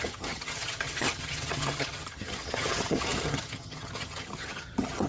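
Packaging being handled out of view: crinkling and rustling, with scattered sharp clicks and taps.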